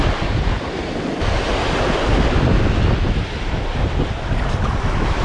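Lake waves washing onto a stony beach, with wind buffeting the microphone.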